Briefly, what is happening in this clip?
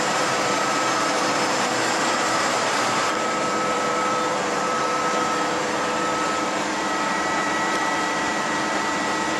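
Okuma LB 200 CNC lathe switched on, humming steadily with several steady whining tones over a hiss.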